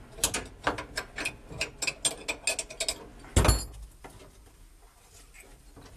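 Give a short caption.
Hand flaring tool being worked on a brake line to form a bubble flare.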